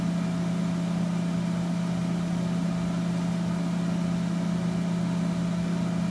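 A steady low hum with a faint higher steady tone above it, unchanging throughout; no drawing or paper sounds stand out.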